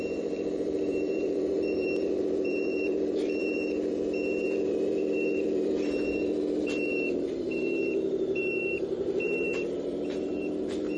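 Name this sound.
RC truck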